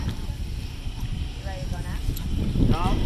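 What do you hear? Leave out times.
Wind rumbling and buffeting on the microphone.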